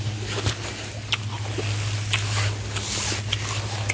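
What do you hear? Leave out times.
Wicker basket full of apples being handled and carried over grass.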